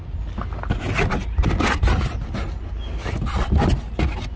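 Irregular scraping and rustling, with a few sharp clicks, over a steady low rumble.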